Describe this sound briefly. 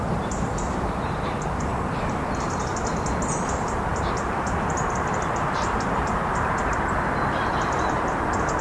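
Geese honking.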